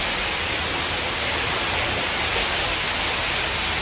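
Steady rushing of floodwater and heavy rain.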